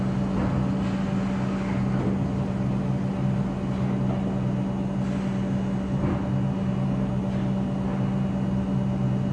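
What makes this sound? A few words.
milling machine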